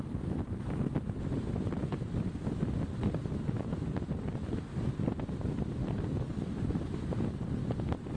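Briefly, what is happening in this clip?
Steady wind noise on the microphone from a car moving at road speed, with the rumble of tyres and road noise underneath.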